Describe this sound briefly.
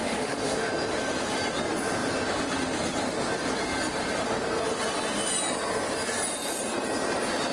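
Autorack freight cars rolling past: a loud, steady rumble and clatter of steel wheels on the rails, with high-pitched wheel squeal coming and going.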